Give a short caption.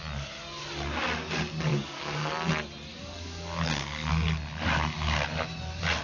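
Radio-controlled model helicopter flying and maneuvering overhead: a steady drone of rotor and motor whose pitch sweeps up and down as it passes and turns.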